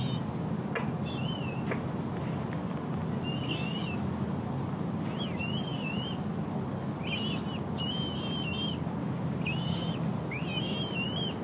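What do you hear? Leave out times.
Moorhen (common gallinule) chicks peeping.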